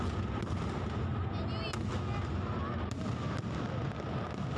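Large aerial fireworks display: a continuous rumble of shells bursting, with several sharper bangs standing out.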